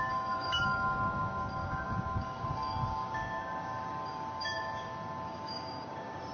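Wind chimes ringing: several metal notes struck at irregular moments and left to ring on over one another. Wind rumbles on the microphone underneath.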